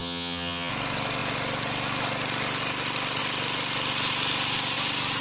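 Portable engine-driven water pump running steadily at a constant speed, pumping water out of the pool through its hose.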